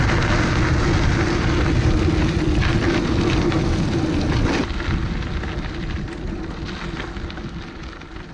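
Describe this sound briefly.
Rolling mountain-bike tyres on a gravel track and asphalt road, with wind buffeting the camera's microphone.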